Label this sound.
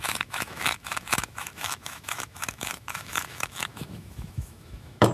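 salt grinder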